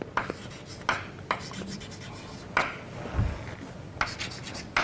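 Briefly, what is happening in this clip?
Chalk writing on a chalkboard: a quick run of short taps and scratches as letters are written, broken by a few short pauses.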